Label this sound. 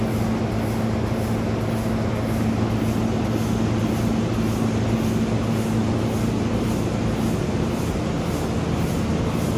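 diesel engine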